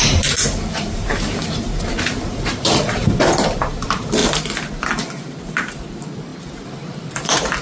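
Footsteps crunching and scraping over rubble and broken plaster, a few irregular steps with a quieter pause in the latter half.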